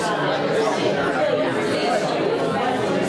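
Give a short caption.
Crowd chatter: many people talking at once in pairs, a steady hubbub of overlapping conversations with no single voice standing out, in a large room.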